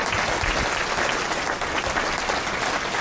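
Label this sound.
applause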